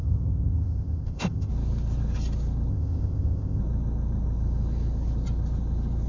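Steady low rumble of a car idling, heard inside the cabin, with a few faint clicks as a DVD is handled.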